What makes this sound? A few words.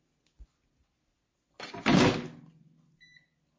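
air fryer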